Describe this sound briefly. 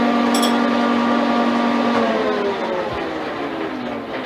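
Frisell metal lathe running with a steady gear whine.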